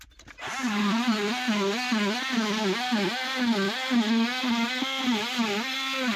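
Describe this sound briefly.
Makita DTM50 cordless oscillating multi-tool running as its blade cuts into a boxing panel.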